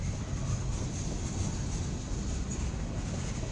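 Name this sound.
freight train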